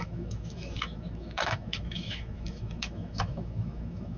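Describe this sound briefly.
Scattered light clicks and taps of paper, card and small craft supplies, among them a glue bottle and its cap, being handled and set down on a cutting mat. Underneath runs a steady low hum.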